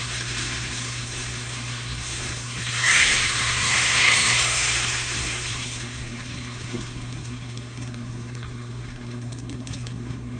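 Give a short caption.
Beaten eggs sizzling gently in a nonstick frying pan over low heat as they set into an omelet.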